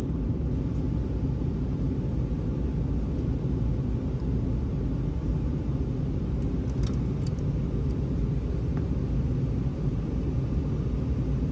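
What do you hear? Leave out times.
Steady, low rumble of an Airbus A319-131 airliner, its IAE V2500 engines and airflow heard from inside the passenger cabin.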